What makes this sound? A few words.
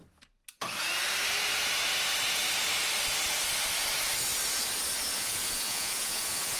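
mitre saw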